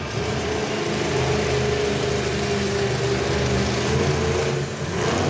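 Monster truck's supercharged V8 engine running at fairly steady, moderate revs as the truck rolls across the arena dirt. The engine eases off briefly near the end, then picks up again.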